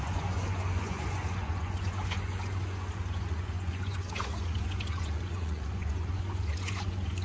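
Shallow channel water running steadily, with a few faint clicks and sloshes as hands and sticks work in the water.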